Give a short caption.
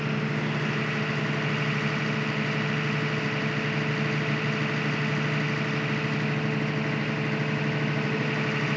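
Fire brigade truck's engine idling steadily.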